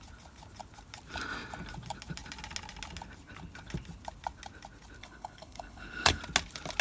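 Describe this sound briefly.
Handheld electrostatic static grass applicator being shaken vigorously over a model embankment: a fast, uneven patter of small rattles and ticks, with a few louder knocks now and then.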